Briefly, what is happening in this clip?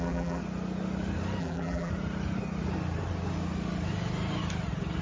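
A motorcycle engine running steadily at low revs.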